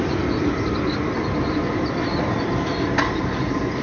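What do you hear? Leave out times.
Forchbahn two-car tram train running slowly along curved street track, its wheels rumbling steadily on the rails and growing louder as it passes close by. A couple of sharp clicks come from the wheels crossing the track junction.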